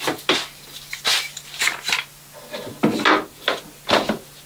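Clamps being set and tightened on a plywood plank against a wooden boat mold: a series of short clicks and knocks, the loudest about three seconds in.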